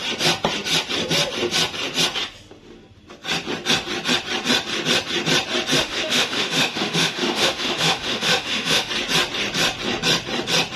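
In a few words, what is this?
hand saw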